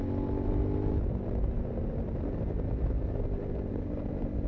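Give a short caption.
Suzuki V-Strom 1000 XT's 90-degree V-twin breathing through an Akrapovič exhaust under way.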